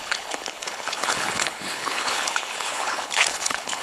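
Flowing stream water, a steady rush, with scattered light clicks and a brief louder rustle about three and a half seconds in.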